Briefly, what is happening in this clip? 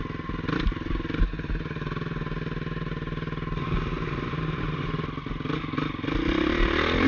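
KTM SX-F 350 four-stroke single-cylinder dirt bike engine running.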